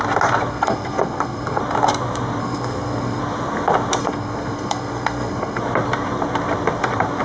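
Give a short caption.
Irregular light clicks and taps of a precision screwdriver working small screws out of the plastic base of a Ubiquiti UniFi AP-AC access point, with the screws set down on the table.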